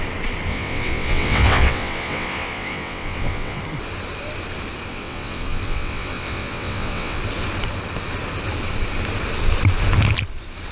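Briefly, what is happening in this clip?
Whitewater rapids rushing and churning around a kayak, heard close up, with sharp splashes and knocks as waves and paddle strokes hit the boat.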